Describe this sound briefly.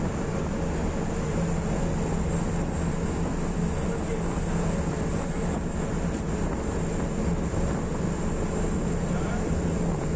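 Bus engine running at a steady cruising speed, heard from the driver's cabin: an even low hum over steady tyre and road noise that neither rises nor falls.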